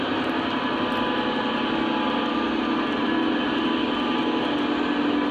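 Electric model coal train rolling past on its track: a steady whirr of motors and wheels.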